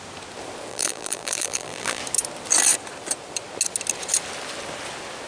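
Hooked metal wire tent stakes clinking and jangling against each other as they are handled and set down: a run of sharp metallic clinks over about three seconds, loudest near the middle.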